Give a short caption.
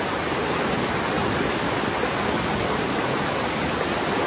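Mountain stream in spate after heavy rain, its water rushing fast and roaring steadily without a break.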